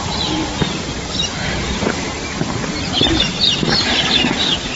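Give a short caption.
Small birds chirping and whistling outdoors.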